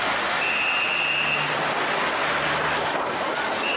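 Fast-flowing water churning around a swamped, capsized longtail boat, a loud steady hiss. A high steady tone sounds for about a second, and again briefly near the end.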